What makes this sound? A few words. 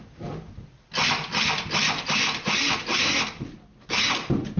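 cordless drill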